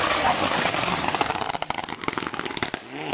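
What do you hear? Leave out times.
Rally cars passing at speed on a closed stage. One car goes by close at full throttle with a rapid crackling.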